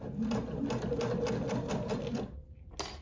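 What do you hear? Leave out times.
Domestic sewing machine stitching steadily through the thick quilted layers and binding of an oven mitt, its needle strokes repeating evenly.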